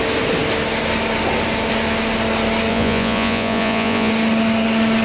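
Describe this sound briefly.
Hydraulic waste paper baler running: a steady low motor and pump hum over constant machine noise, without let-up.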